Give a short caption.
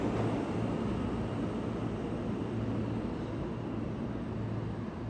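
New York City Subway G train moving through the station, its wheel and motor noise gradually fading as it draws away.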